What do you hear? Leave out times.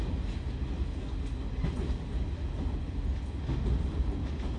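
Running noise of a KiHa 147 diesel railcar heard from inside the car: a steady low rumble of engine and wheels on the track, with a few sharp clicks of the wheels over rail joints.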